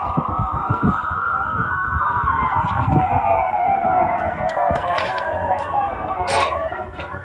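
Emergency vehicle siren: one long wail that rises in pitch for about two seconds, then slowly falls over the next five. A couple of sharp knocks sound near the end.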